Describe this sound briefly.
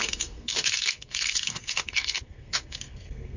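Close-up handling sounds of hair- and skin-care products: scattered clicks and taps.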